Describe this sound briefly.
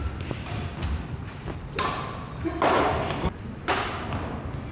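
Badminton rackets striking a shuttlecock in a rally.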